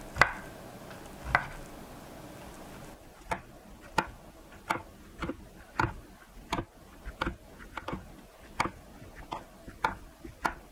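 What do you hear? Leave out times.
Kitchen knife slicing through a rolled egg crepe, each cut ending in a knock of the blade on a wooden cutting board: three slow, separate cuts.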